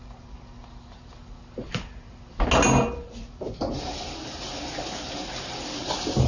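A short, loud clank a little under two and a half seconds in, then a kitchen tap running steadily for about two and a half seconds and shutting off near the end.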